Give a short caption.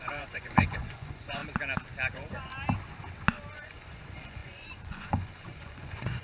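Water slapping along a boat's hull, wind, and indistinct voices.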